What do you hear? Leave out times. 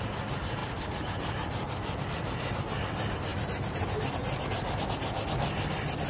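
Fine (000) steel wool pad scrubbing the wet, cleaner-soaked whitewall of a tire, a steady rubbing scratch as the brown grime is worked off the white rubber.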